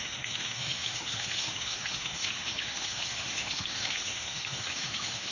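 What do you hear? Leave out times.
A small waterfall trickling and splashing down wet, layered rock ledges, as a steady watery rush.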